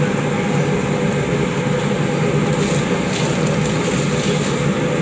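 A steady low machine hum, like a fan or blower motor, with a couple of light clicks of metal utensils on the grill.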